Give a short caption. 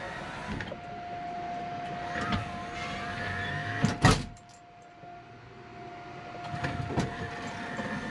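Factory powered sliding door of a Mazda T3500 bus opening and closing under its switch, with a steady whine while it moves.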